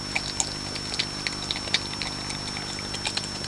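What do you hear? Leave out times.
European badger crunching peanuts from a dish.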